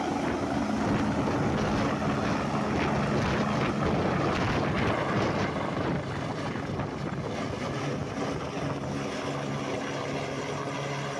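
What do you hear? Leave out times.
Agusta A109 air-ambulance helicopter's turbines and main rotor running at take-off power, with a steady low hum and a high turbine whine.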